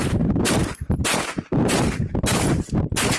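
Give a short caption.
Semi-automatic gunfire from a Draco NAK9 9mm AK-pattern pistol.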